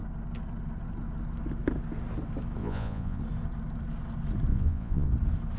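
Outboard motor running steadily at low speed, with water sloshing against the boat's hull and a few light clicks and knocks. The water noise grows rougher about four and a half seconds in.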